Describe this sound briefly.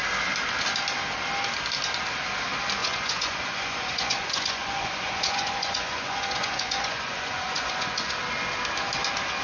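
H0 model freight train rolling past, its wagon wheels clicking over the rail joints in quick little clusters.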